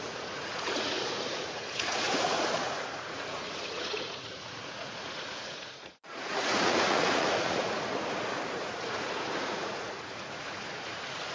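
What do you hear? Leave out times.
Small waves washing against shoreline rocks.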